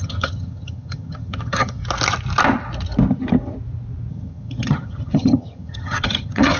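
Clear plastic blister packaging and a hard plastic pony figure being handled: irregular crinkles, rustles and clicks in short spells, with one sharp knock about three seconds in.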